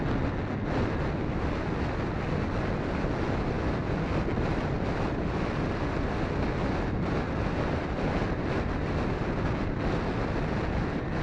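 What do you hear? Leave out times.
Steady, loud rush of air buffeting a small onboard camera's microphone, with a faint high steady whine.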